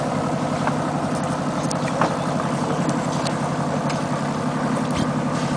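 A sailboat's small inboard diesel engine idling steadily with a fast, even knock.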